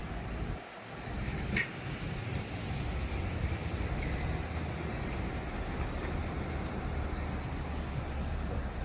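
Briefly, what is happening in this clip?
Road traffic noise.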